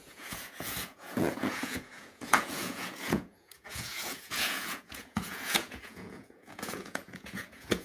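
Cardboard box being handled and turned over on a wooden table, with hands rubbing and scraping along the cardboard while feeling for a flap to open. Irregular knocks sound as the box is shifted on the tabletop, the sharpest one near the end.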